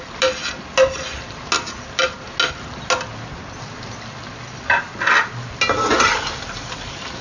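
A plastic container knocked about seven times against the rim of an aluminium cooking pot, each knock ringing briefly, to empty fried onions into the pot. Near the end a slotted metal spoon scrapes and stirs in the pot.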